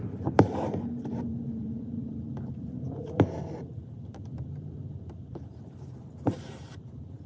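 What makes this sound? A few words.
car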